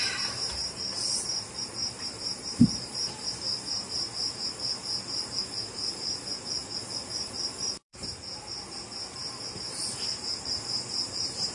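A cricket chirping steadily, a faint high pulsing trill at about four pulses a second, with a single thump about three seconds in.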